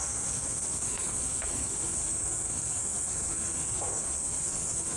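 Steady, high-pitched chorus of insects, with a few faint ticks.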